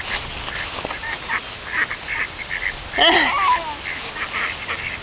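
Brown female duck quacking: short, soft quacks repeated in quick succession, and one louder quack about three seconds in.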